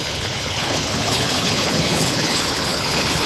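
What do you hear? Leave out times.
Heavy snow-clearing truck on chained tyres driving through deep snow.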